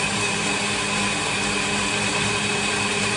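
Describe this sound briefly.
Countertop jug blender switching on and running steadily at one speed, with a constant motor hum and high whine, puréeing toasted bread and fried garlic with spinach broth into a liquid.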